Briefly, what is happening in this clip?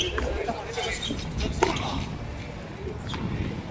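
Frontón a mano rally.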